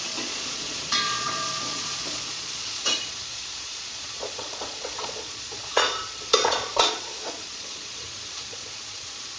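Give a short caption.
Diced potato, carrot and soya chunks sizzling in oil in a wide metal pan, with a slotted metal spatula scraping and knocking against the pan as they are stirred.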